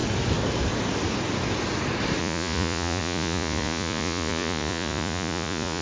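Waterfall pouring into a pool of whitewater: a loud, steady rush of falling water that comes in suddenly just after the start, following a quieter wash of stream water.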